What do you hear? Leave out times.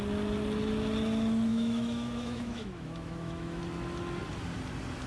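BMW M42 1.8-litre four-cylinder engine heard from inside the car on track.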